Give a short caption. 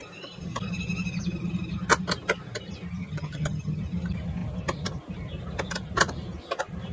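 Small screwdriver tightening the screws that hold an inkjet printhead into its carriage. Scattered light clicks and ticks come from the driver tip and fingers against the metal screws and plastic, over a faint steady low hum.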